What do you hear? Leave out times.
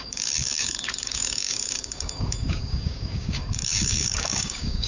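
Spinning reel being cranked to retrieve a lure.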